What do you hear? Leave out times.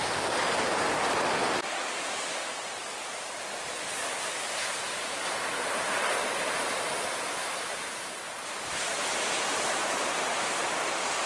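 Steady rushing of surf and wind on the microphone.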